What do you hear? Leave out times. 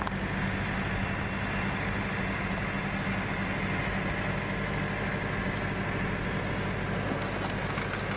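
RK55 compact tractor's diesel engine running steadily at low revs as the tractor moves up to the pallet stack.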